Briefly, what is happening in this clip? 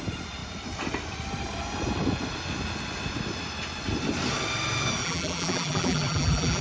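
Engine of a shed mover running as it pushes a portable building.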